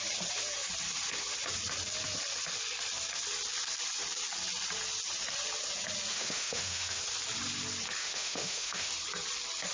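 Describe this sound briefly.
Fish frying in curried garlic oil in a pot, sizzling steadily, while a spoon stirs and scrapes the pot with frequent light clicks.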